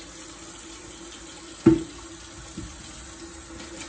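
Steady hiss of background noise with a faint hum. A single sharp click comes about two seconds in, with a fainter tick a second later.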